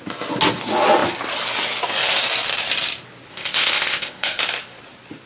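Small metal laptop screws and a screwdriver clinking and rattling on a desk as they are handled. A few sharp clicks at the start, a longer spell of rattling in the middle, and a quick cluster of clicks about three and a half seconds in.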